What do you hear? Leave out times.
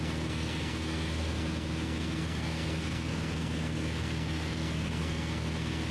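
Piper PA-28 light aircraft's piston engine and propeller droning steadily, heard from inside the cabin in level cruise.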